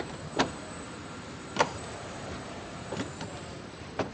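About half a dozen sharp clicks and knocks at irregular intervals over a steady factory hum. They come from the Smart Fortwo's plastic rear bumper panel being pressed and clipped onto the car body by hand.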